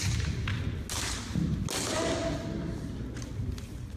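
Sharp clacks of competition naginata, bamboo blades on oak shafts, striking during a bout: three main hits, the loudest about two seconds in, ringing in the hall, with lighter taps around them.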